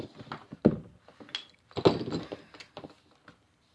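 Hand tools knocking and clattering as they are picked up and put down on a workbench cutting mat: a run of irregular sharp knocks, the loudest about one and two seconds in, dying away near the end.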